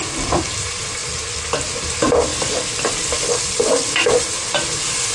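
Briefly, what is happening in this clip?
Diced tomatoes and onion sizzling as they fry in hot oil in a granite-coated pot.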